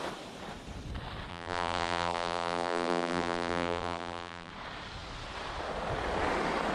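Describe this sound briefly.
Skis carving and scraping on packed piste snow through a run of turns.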